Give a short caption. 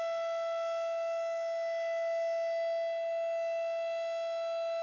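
Federal Signal RSH-10A Thunderbeam tornado siren sounding the Alert signal: one very loud, steady tone held at constant pitch.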